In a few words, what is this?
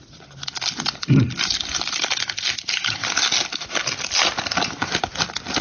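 booster pack wrapper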